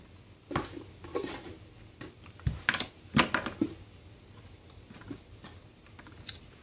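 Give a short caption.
Hands moving small plastic mini bins and cups on a hard floor.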